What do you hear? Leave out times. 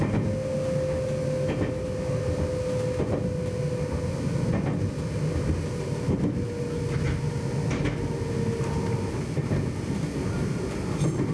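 Nagano Electric Railway's Yukemuri limited express electric train running, heard from on board: a steady rumble of wheels on rail with occasional clicks over the rail joints.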